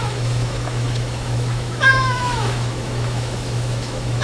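A domestic cat meowing three times, about two and a half seconds apart, each meow sliding down in pitch. A steady low hum sits underneath.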